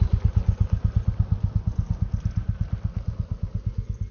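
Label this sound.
motorcycle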